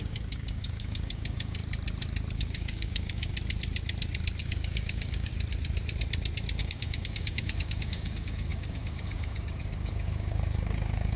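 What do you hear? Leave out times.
A low, steady rumble like a distant engine.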